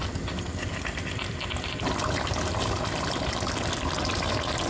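Meat, onion, carrot and potato stew sizzling and bubbling in a kazan, cooking in its own juices with no water added. The sound grows a little louder about two seconds in.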